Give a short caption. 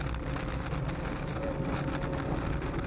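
Honda Civic V1600 rally car heard from inside the cabin, its engine running hard at a nearly steady pitch along a gravel stage, over a constant hiss of gravel and tyre noise.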